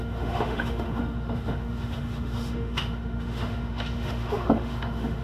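A few faint knocks and clicks of objects being handled at a desk, over a steady low room hum.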